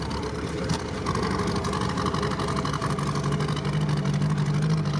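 Jeep Willys engine running under way, heard from inside the cab, with one cylinder dead so it runs on three. A steady low drone grows stronger about three and a half seconds in.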